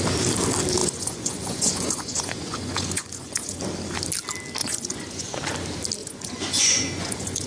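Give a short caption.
A person biting into and chewing food close to the microphone: many small mouth clicks.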